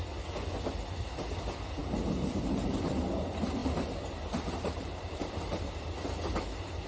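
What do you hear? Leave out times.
Model train running along its track.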